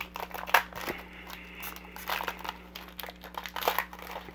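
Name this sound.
card pack wrapper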